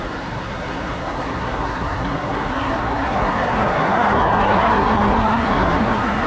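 Steady outdoor background noise that swells for a couple of seconds about halfway through and then eases off.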